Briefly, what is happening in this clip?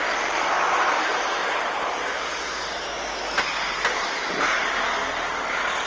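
A passing vehicle.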